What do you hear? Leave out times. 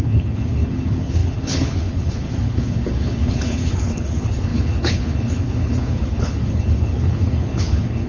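Steady low mechanical rumble and hum with a faint, steady high whine above it, and occasional light clicks.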